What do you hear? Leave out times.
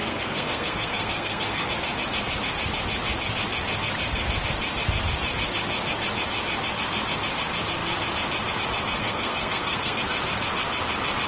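Crickets chirping in a steady, high, rapidly pulsing trill.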